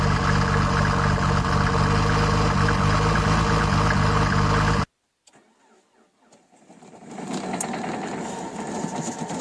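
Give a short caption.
Mercedes-Benz W124 diesel engine idling steadily, running cold just after a start in deep frost.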